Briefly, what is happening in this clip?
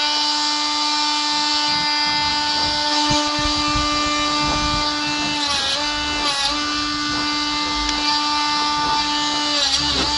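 Small cordless rotary tool running at a steady high pitch, its pitch sagging briefly each time it bites into the plastic radiator-grille frame.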